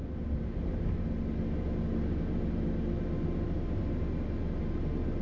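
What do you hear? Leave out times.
ASV RT-65 Max compact track loader's diesel engine running steadily, heard from inside the closed cab as a constant drone.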